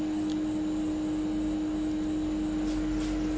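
Steady machine hum with one constant low tone, and a couple of faint ticks.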